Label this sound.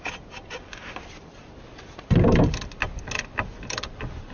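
hiss and shovel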